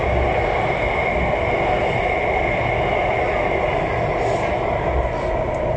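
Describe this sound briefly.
Alstom Metropolis C751A metro train running at speed, heard from inside the carriage: a steady running noise of wheels on rail with a high whine held over it.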